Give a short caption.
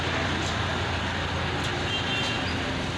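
Heavy diesel engines running steadily: an excavator's engine idling close by while a truck drives slowly past, a constant low drone with no revving.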